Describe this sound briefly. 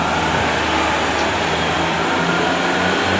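Class 143 Pacer diesel multiple unit drawing slowly into the platform, its underfloor diesel engines running with a steady low hum that grows louder as it approaches. Faint high squeals sound over it.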